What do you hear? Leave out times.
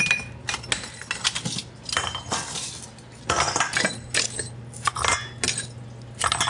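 Hard binchotan charcoal sticks clinking against each other and against metal tongs and a steel bowl: a run of many sharp, bright, glassy clinks, some close together, some spaced out.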